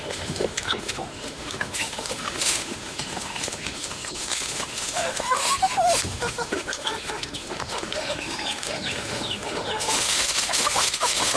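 Chickens clucking, mixed with close-up chewing and lip-smacking clicks from someone eating; the eating noise gets louder about ten seconds in.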